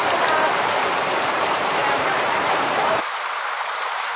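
Steady rush of a small creek flowing over rocks. About three seconds in it cuts suddenly to a quieter, thinner rush with less low rumble.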